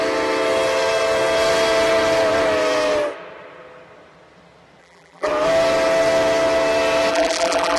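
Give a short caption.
Steam whistle of Shay No. 9, a 1923 Lima geared steam locomotive, sounding a chord of several notes in four blasts: long, long, short, long.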